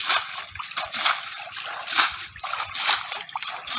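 Shallow muddy water splashing and sloshing as hands and a bowl scoop through it at a fishing net, in a run of irregular splashes, roughly two a second.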